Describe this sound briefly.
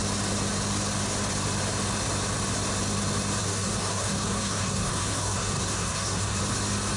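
Compact tractor and a tow-behind flail mower's own petrol engine running steadily together, loud and unbroken, while the mower's flails cut through long grass.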